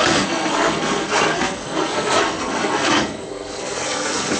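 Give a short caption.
Homemade steel robot suit's motors and metal joints working as it moves and swings its arm.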